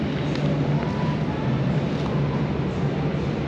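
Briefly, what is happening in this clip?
Footsteps on a concrete floor, heard as scattered faint clicks over a steady hum of room air handling.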